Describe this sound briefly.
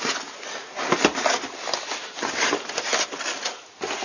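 Parts of a baby co-sleeper crib being handled and fitted back together: an irregular run of rustles, clicks and knocks.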